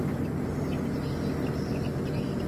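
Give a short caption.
Sumitomo S265 F2 excavator's diesel engine running steadily under load.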